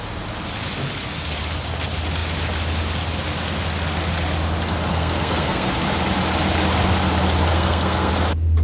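British Rail Class 150 Sprinter diesel multiple unit running, a low engine drone under a rushing noise, growing steadily louder. Near the end the rushing cuts off, leaving the low drone.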